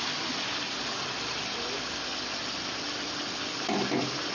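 Chicken pieces sizzling steadily in their released juices in a wok. Near the end come two sharp knocks close together.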